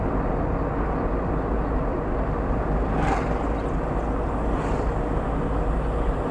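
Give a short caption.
A car driving steadily, its engine and tyre noise making a constant low rumble with a faint steady hum. A few brief knocks come through.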